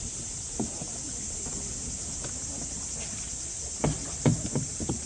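Steady high-pitched insect chorus, with a dull knock about a second in and a quick cluster of dull knocks near the end from kayak paddling.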